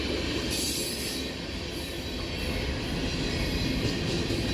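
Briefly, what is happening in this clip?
Freight train's tank cars and an autorack rolling past close by: a steady rumble and clatter of steel wheels on the rails.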